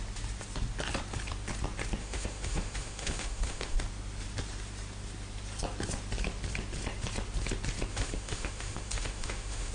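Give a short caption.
Hands shuffling a deck of oracle cards.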